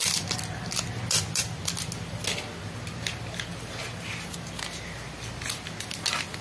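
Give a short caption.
Paper stick sachet of instant coffee crinkling in the fingers.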